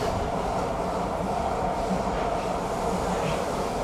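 Stockholm metro train running, heard from inside the passenger car: a steady rolling rumble of wheels on rail with a low hum underneath.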